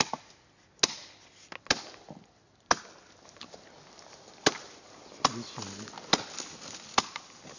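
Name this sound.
machete and saw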